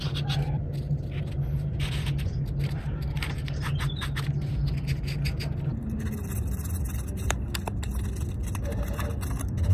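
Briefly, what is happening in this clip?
Pencil scratching on an expanded polystyrene (thermocol) block.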